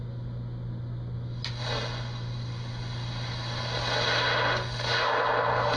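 Radio static from a spirit box sweeping, swelling in noisy bursts from about three and a half seconds in, over a steady low hum. A single sharp click comes a little under one and a half seconds in.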